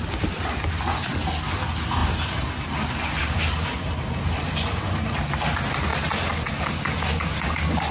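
A litter of American bully puppies moving about and scuffling in wood shavings inside a wire pen, with a quick run of sharp clicks, about six a second, starting about five and a half seconds in.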